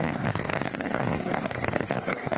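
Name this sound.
firecrackers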